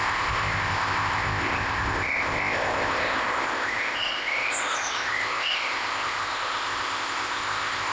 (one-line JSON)
{"title": "Litvínov, Česká republika - out of koldům", "date": "2013-05-26 14:25:00", "description": "more infos in czech:", "latitude": "50.61", "longitude": "13.64", "altitude": "383", "timezone": "Europe/Prague"}